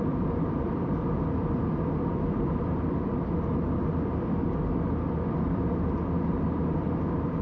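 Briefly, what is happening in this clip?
Steady drone of an Airbus A320-232's IAE V2500 turbofan engines and airflow heard inside the passenger cabin: a deep, even rumble with a faint steady hum over it.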